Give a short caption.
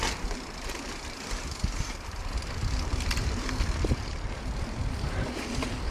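A mountain bike rolling down a dirt singletrack: a steady low rumble of tyres over dirt and roots, with frequent rattles and clicks from the bike over bumps.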